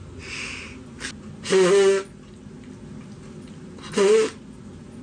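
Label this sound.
dog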